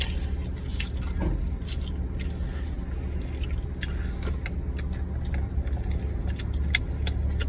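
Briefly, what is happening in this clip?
Close-up eating sounds: chewing with many small, sharp mouth clicks, over a steady low hum from the car.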